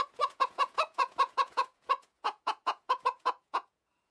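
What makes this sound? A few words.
chicken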